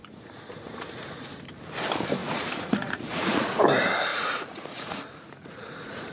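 A person breathing and sniffing close to the microphone, louder in two stretches about two and about three and a half seconds in.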